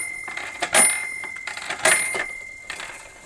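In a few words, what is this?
toy bell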